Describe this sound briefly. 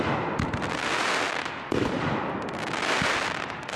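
T-Sky Big Burst 500-gram fireworks cake firing.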